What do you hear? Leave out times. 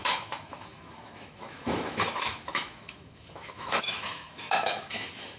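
Metal spoons clinking against ceramic dishes and plates as food is served, a scattered series of short, sharp clinks.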